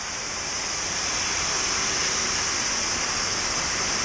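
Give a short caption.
Airbus A330-343's Rolls-Royce Trent 700 jet engines running at low taxi power as the airliner rolls slowly: a steady jet rush and rumble.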